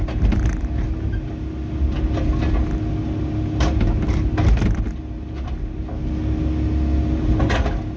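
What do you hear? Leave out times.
Volvo ECR88D mini excavator's diesel engine running at a steady pitch, with repeated scrapes and cracks as the bucket digs into the ground.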